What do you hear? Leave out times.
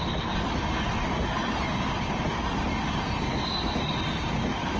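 A passenger train of LHB coaches passing close by at speed: continuous wheel-on-rail rumble and rush, with a few brief high squeals.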